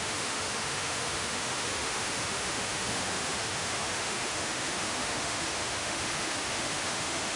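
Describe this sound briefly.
Water rushing over rocks and small cascades in a shallow stream: a steady, unbroken rush.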